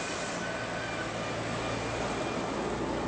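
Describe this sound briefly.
Large diesel tour bus driving slowly past at close range, its engine and tyre noise swelling as it nears.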